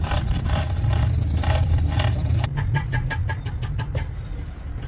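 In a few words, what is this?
engine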